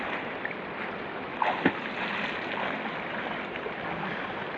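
River water rushing and lapping steadily around people wading in it, with two short sharp sounds close together a little under two seconds in.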